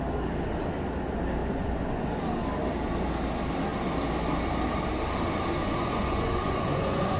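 Tokyu 5050 series electric train pulling away from an underground station, heard from inside the car. Its Hitachi IGBT-VVVF traction motors hum over the running rumble, with a tone that climbs as the train gathers speed from about halfway through.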